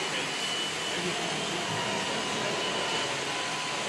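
Steady machinery noise of a factory floor: an even rushing hiss with a faint high whine running through it.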